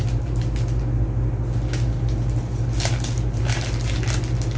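Light rustling and a few small ticks from a small plastic packet as an earring is handled and unwrapped, the clearest about three seconds in, over a steady low hum.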